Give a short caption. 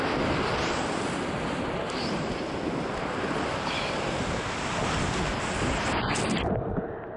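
Loud rush of whitewater rapids heard from a kayak running them, with water splashing around the boat and wind and spray buffeting the microphone.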